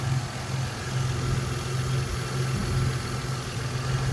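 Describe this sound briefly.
Mazda 323F V6 engine idling steadily.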